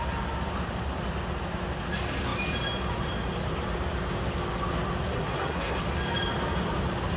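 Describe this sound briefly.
A freight train's diesel locomotives passing close by, with the engines rumbling steadily and heavy steel wheel noise on the rails.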